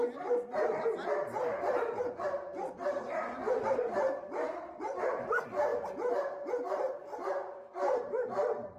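Several dogs barking, yipping and whining at once, overlapping with no break.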